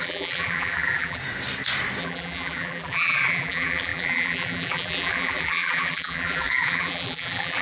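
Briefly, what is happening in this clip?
Crows cawing several times in short harsh calls, with a few sharp clicks and soft wet sounds from fingers mixing rice and dal on a steel plate.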